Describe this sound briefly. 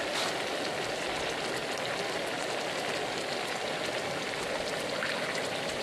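Olive oil sizzling steadily in a pan as an ajillo simmers, with a few faint pops.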